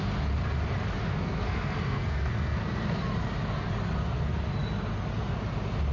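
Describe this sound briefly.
Steady city street traffic: a continuous stream of motor scooters and motorcycles passing, with an occasional car, making an unbroken engine-and-tyre rumble that is heaviest in the low end.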